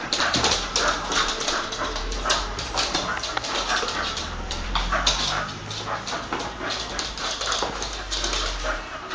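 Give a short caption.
Terrier cross mouthing and chewing a neoprene squid toy: a dense, uneven run of clicks and rustles.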